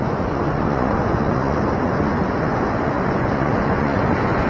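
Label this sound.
ocean surf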